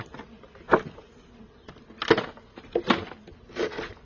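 A metal hive tool prying and knocking against wooden beehive frames, giving several sharp knocks. Honeybees buzz around the open hive.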